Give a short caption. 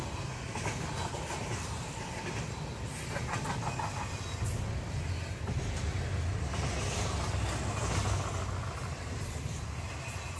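Freight train tank cars rolling past: a steady low rumble of steel wheels on the rails, with intermittent clicking as the wheel sets cross the rail joints.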